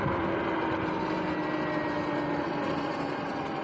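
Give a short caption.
Sur-Ron X electric dirt bike's motor and drivetrain whining as it accelerates.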